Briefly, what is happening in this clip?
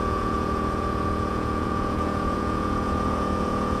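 Yamaha TDM900's parallel-twin engine running at a steady road cruise, heard from the rider's seat.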